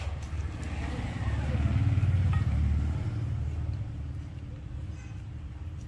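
Low rumble of a passing motor vehicle, swelling to its loudest about one and a half to two and a half seconds in and then fading.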